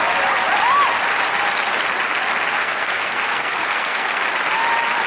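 Studio audience applauding, a dense steady clapping, with a couple of brief voice-like calls over it, about a second in and near the end.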